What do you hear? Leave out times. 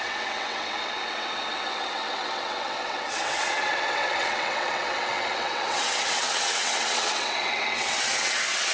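Radio-controlled model trucks' sound modules playing air-brake hisses.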